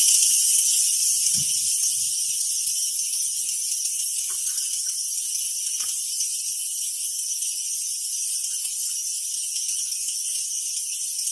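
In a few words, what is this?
hiss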